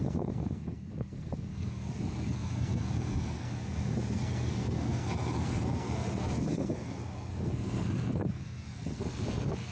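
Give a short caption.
Small waves breaking and washing up onto a stony shore in repeated surges, with wind buffeting the microphone and a steady low rumble underneath.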